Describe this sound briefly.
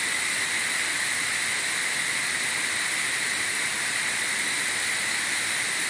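Steady hiss of a tall waterfall pouring onto rocks, with insects droning in steady high tones over it.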